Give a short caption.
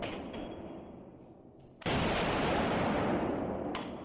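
CZ Scorpion EVO 3 S1 carbine firing 9x19 mm rounds in slow, deliberate single shots.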